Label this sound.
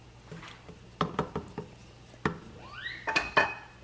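spoon and pot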